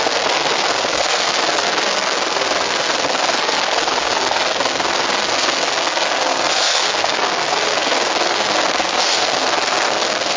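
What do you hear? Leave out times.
Small stationary engine running steadily at a constant speed beside a rebar bending machine, with a few sharp metal clanks as steel reinforcing bars are bent.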